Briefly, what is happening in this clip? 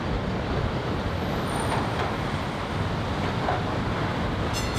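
A PCC streetcar running along the street tracks and passing close by, its steel wheels rumbling on the rails.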